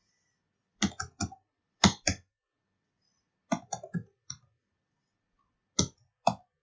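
Computer keyboard keys struck one at a time in short irregular groups with pauses between, typing an alphanumeric code into a form field.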